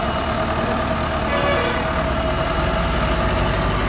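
Engine of a police SUV running as it drives past close by, a steady mechanical drone with a heavy low rumble. It starts and stops abruptly.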